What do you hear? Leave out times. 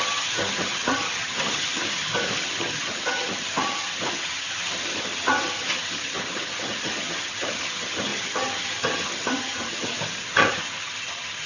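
Onions and tomato frying in oil in a metal kadai with a steady sizzle.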